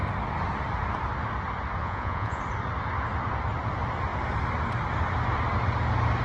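Steady outdoor background rumble and hiss with no distinct events, cut off suddenly near the end.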